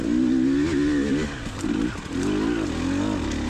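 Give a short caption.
KTM 300 XC two-stroke dirt bike engine being ridden, revving up and down constantly.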